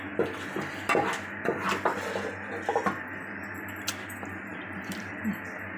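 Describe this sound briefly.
A spoon scraping and knocking against the side of a metal pot while spreading beef masala over a layer of parboiled rice, with irregular clinks and knocks.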